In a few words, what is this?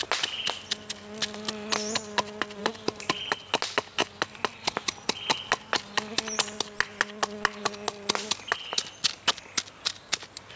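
mortar and pestle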